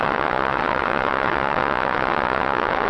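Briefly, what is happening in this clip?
Wind rush and propeller noise from a Volantex Ranger 757-3 electric RC plane in cruising flight, heard through its onboard camera: a loud, even rush with a faint steady whine above it.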